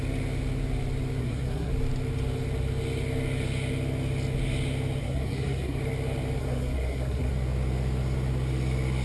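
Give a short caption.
Bass boat's bow-mounted electric trolling motor humming steadily.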